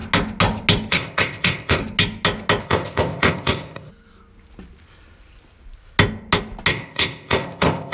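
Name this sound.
hammer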